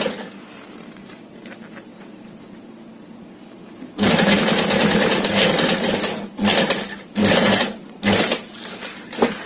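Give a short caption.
Industrial flatbed sewing machine stitching a straight seam through layered handbag panels, run in stop-start bursts: a few longer runs.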